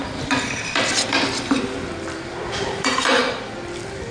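Steel spoon clinking and scraping against a large stainless-steel bowl while spreading mango thokku through cooked rice: several sharp clinks with a short ring over the first three and a half seconds, then quieter.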